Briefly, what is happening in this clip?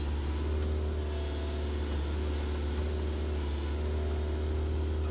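Heavy diesel equipment running steadily under a deep engine drone.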